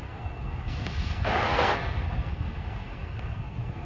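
Low wind rumble on an outdoor microphone, with a brief hiss about one and a half seconds in.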